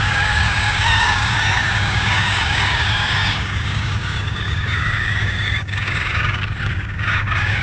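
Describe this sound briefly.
Fayee radio-controlled tracked truck's electric drive motors and gearboxes whining steadily as it crawls over loose dirt.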